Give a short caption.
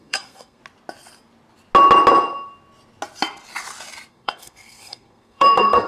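Wooden spoon scraping and tapping inside a stainless steel saucepan, scooping out cooked, drained barley flakes in short irregular strokes.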